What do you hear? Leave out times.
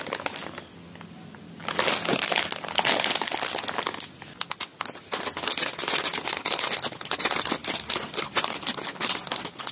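Glossy plastic packaging of wet cat food multipacks crinkling and rustling as it is handled and pulled from a box, in irregular bursts with a few short pauses.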